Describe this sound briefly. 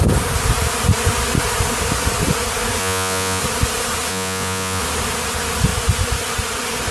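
Hundreds of honey bees buzzing as a steady hum while they forage on fresh black locust sawdust.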